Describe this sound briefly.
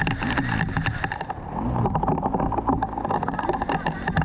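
Trail motorcycle engine revving, its pitch rising and falling as it works through mud and water, over a dense crackling rattle.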